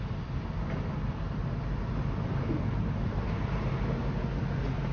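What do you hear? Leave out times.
Diesel engine of a working excavator running steadily.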